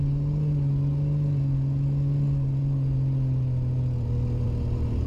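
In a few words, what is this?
truck engine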